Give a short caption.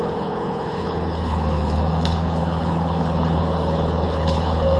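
Bobcat T300 compact track loader's diesel engine running under load as it pushes fill.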